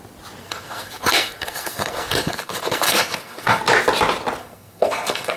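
SSD retail packaging, a box with a clear plastic tray, being opened and handled: irregular sharp crackles and clicks, the loudest about a second in.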